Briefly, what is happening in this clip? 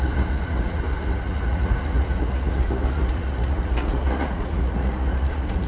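Electric commuter train running, heard from inside the driver's cab.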